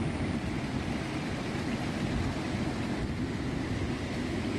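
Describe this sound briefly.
River rapids rushing over rock ledges and small falls: a loud, steady rush of water.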